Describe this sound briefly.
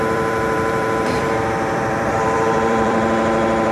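Zbrojovka BK-5 cylindrical grinding machine running, a steady hum with several held tones from its motors and hydraulic drive while the wheel head is moved hydraulically.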